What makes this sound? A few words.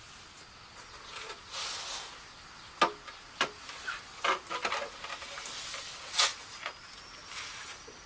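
hand tools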